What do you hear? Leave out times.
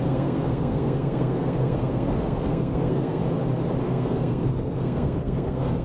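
Steady, unchanging hum of a Tokyu 300 series light-rail tram standing at the platform with its doors open, its on-board equipment running.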